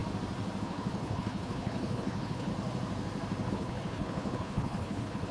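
An engine running steadily at idle: a low, even hum with fast, regular pulsing.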